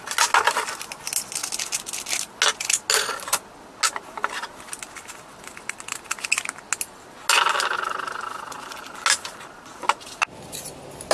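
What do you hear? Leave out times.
Metal parts of a Metabo angle grinder clicking, clinking and knocking as it is handled and taken apart on a wooden bench, its guard, cutting disc and flange nut coming off.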